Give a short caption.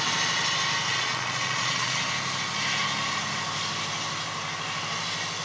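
Class 70 diesel-electric locomotive's V16 engine at full power, the thrash of a heavy freight start as it pulls away with about 1000 tonnes of loaded tank wagons.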